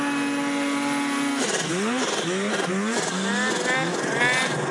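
Two-stroke snowmobile engine running at a steady high pitch for about a second and a half, then revved repeatedly, its pitch rising and falling in several short throttle bursts.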